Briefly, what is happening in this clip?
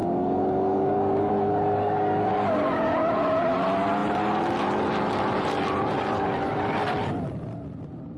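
Drift car engine revving hard in bursts while the car slides, heard from a roof-mounted camera.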